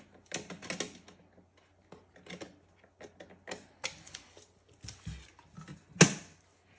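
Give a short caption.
Stainless steel oven door panel and its hinge fittings being handled and fitted by hand.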